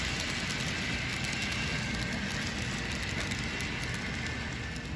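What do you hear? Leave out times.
N scale model trains running on layout track.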